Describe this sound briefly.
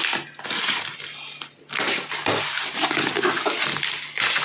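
Cardboard box and packaging being handled and opened: rustling and crinkling with scattered sharp taps and knocks as the flaps are pulled back.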